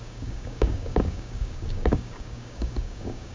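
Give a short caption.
About half a dozen irregular, sharp computer mouse clicks, with a low steady hum underneath.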